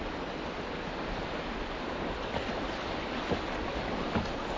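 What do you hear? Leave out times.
Rushing, splashing water of a shallow river rapid around a whitewater kayak, with paddle strokes in the water.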